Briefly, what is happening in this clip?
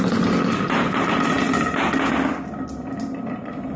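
Many glass marbles rolling and clattering on a wooden marble-run track: a continuous rolling rumble with dense clicks as they knock together and against the wood.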